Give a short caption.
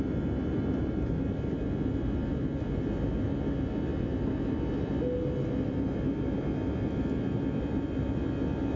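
Airbus A320 engines at takeoff thrust heard from inside the cabin: a steady, loud roar with a constant high-pitched whine over it, through the liftoff and initial climb.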